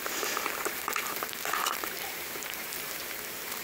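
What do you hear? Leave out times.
Small sticky clicks and crackles from a squeezed plastic bottle of body lotion.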